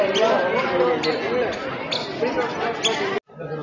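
Voices of people talking in the background, not close to the microphone, with a few light taps. The sound cuts off abruptly about three and a half seconds in and goes much fainter.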